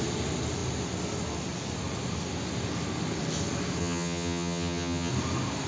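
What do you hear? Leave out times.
Traffic on a wet road: a heavy fuel tanker truck's engine running as it drives past, under a steady hiss of tyres on wet asphalt.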